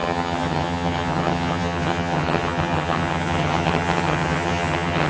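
Steady rumble of road traffic, strongest at the low end, with no distinct events.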